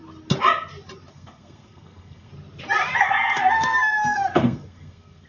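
A rooster crowing once, a long call of nearly two seconds starting about two and a half seconds in and dropping in pitch at the end. A couple of short sharp sounds come just before, near the start.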